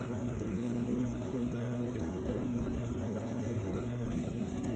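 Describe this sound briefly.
Steady low machine hum with a few held low tones, unchanging throughout.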